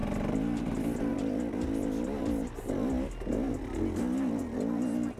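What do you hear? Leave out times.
Enduro motorcycle engine ridden off-road.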